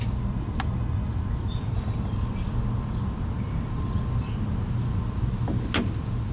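A few light metal clicks and one sharper click about five and a half seconds in, from a steel eye bolt and chain being handled against a plywood board, over a steady low rumble.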